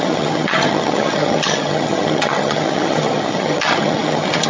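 Sparse light clicks and knocks from a metal breaker box being handled against a plywood wall while its mounting holes are marked, four single ticks spread out, then a quick run of clatters near the end. A steady low room hum lies under it.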